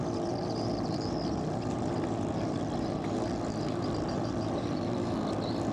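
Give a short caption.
Small 6–7 hp engines of ketinting longtail racing boats running at full speed, a loud steady drone.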